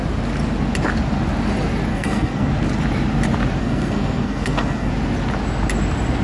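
Street traffic: a steady low rumble of road vehicles, with faint sharp clicks at a regular pace, a little over a second apart.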